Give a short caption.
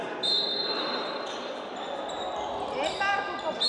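Indoor handball play on a wooden sports-hall court.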